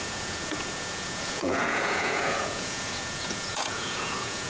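Metal barrel-bolt latches on a wooden nest-box lid being slid open with sharp clicks, a loud one near the start and a smaller one shortly after. Then comes a soft rush of noise as the lid is opened and a louder knock near the end.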